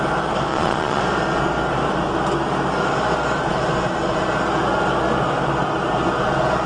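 A motor vehicle's engine running steadily as it drives along, with a constant low hum and dense running noise.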